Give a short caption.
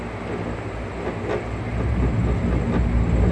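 Cabriolet chairlift running, heard from a riding cabin.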